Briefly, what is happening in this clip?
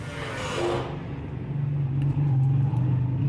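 Background vehicle noise.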